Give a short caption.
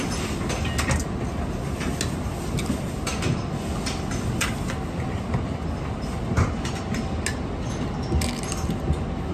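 Steady hum of a commercial kitchen with frequent short clinks and taps as eggs are cracked and tipped one after another into a large stainless steel bowl.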